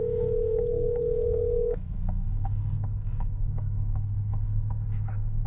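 Telephone ringback tone through a car's hands-free speakers: one steady ring about two seconds long as an outgoing call is placed. Under it runs a low road and engine hum, with the turn signal ticking about twice a second.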